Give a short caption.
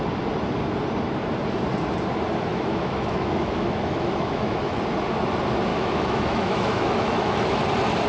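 Steady roar of dense city traffic with an electric commuter train running along the tracks.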